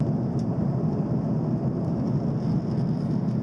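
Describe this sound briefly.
Airliner cabin noise in flight: the steady rush of engines and airflow.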